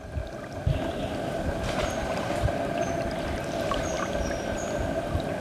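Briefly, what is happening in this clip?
River water running and splashing as toque macaques drop into and play in it.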